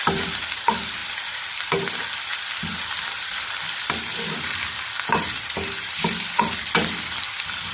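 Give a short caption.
Chopped onions, curry leaves and green chillies sizzling in hot oil in a pan, with a steady hiss. A spatula stirs them now and then, giving short scrapes and taps against the pan.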